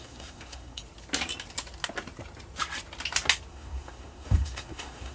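Light crinkles and sharp plastic clicks in a few short clusters as small super glue tubes are pulled from their blister pack, with one dull thump near the end.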